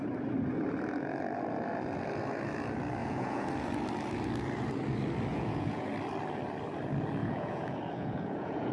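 Engines of a field of small speedway sprint cars running around a dirt oval: a loud, continuous drone with no breaks.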